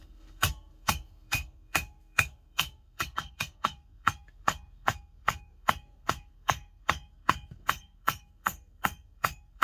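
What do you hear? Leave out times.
Hand hammer striking a steel leaf spring on an anvil.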